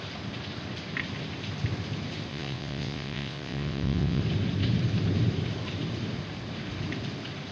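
Heavy rain falling steadily, with a low rumble of thunder swelling about halfway through and dying away over a couple of seconds.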